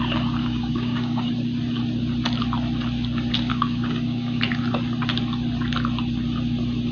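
Close-miked chewing and wet mouth sounds of a person eating soft rolled crepes and small green chillies, with scattered small clicks and smacks over a steady low hum.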